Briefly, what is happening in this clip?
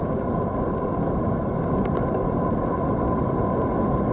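Wind rushing over the camera microphone and tyre rumble from a road bicycle rolling along asphalt, with a steady high hum underneath.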